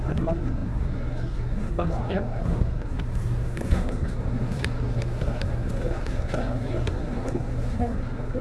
Marktplatz, Manheim, Germany - Klimacamp infostand
info stand for the climate camp activities which take place here in the village Manheim August and September. Manheim is directly affected by the brown coal mining and will probably disappear around 2022. Interesting note: the chief of RWE power, the company who runs the energy and mining business in this area, grew up in this village.
(Sony PCM D50, DPA4060)